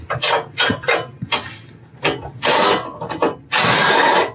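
Hand wrench working a motor mount bolt on a steel frame bracket: a run of sharp metal clicks, then two longer rasping bursts about two and a half and three and a half seconds in.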